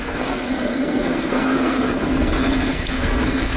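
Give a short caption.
Trek Slash mountain bike riding downhill on dirt trail: wind rushing over the camera microphone, tyres rolling and rattling over dirt and small rocks with frequent jolts, over a steady hum.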